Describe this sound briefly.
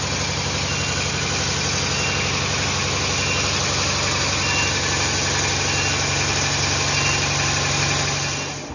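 An engine running steadily at an even speed, with a thin high whine over it.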